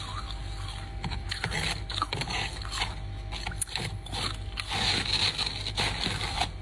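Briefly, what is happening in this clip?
A spoon scraping through soft freezer frost: a rapid, grainy crunching with many small crackles.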